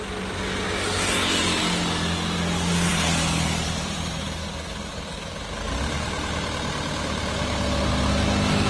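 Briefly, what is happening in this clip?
Loaded light cargo truck's diesel engine accelerating away, its note rising and falling several times as it works through the gears.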